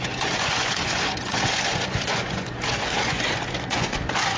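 Parchment Dutch oven liner crinkling and rustling in irregular bursts as it is pushed down into the pot with a spoon.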